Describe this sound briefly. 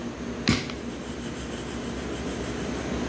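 A bowl and kitchen utensils handled while breadcrumbs and grated cheese are mixed by hand.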